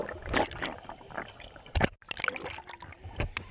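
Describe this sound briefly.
Muffled gurgling and sloshing pool water heard through a GoPro's waterproof case as it dips under and moves through the water, with scattered sharp clicks.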